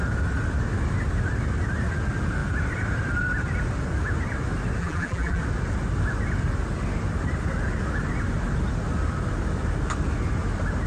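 Wind buffeting the microphone with a steady low rumble, under scattered faint bird chirps. Two sharp clicks about a second apart near the end.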